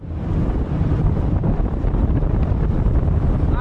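Heavy wind buffeting the microphone as a fishing boat runs across open water, with the rush of water under the hull, steady throughout after a momentary dropout at the very start.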